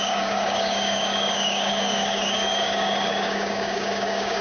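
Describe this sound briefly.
Metal lathe running steadily while a cutting tool works the spinning metal workpiece, throwing off curled swarf.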